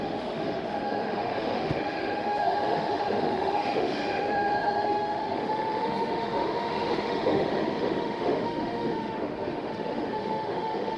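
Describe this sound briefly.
New York City subway train running along the platform.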